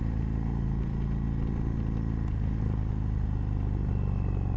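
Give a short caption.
Indian touring motorcycle's V-twin engine under way, heard from the rider's seat.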